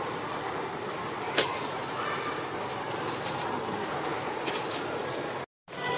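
Outdoor ambience with a steady high-pitched insect buzz, a single sharp click about one and a half seconds in, and a moment where the sound cuts out completely near the end.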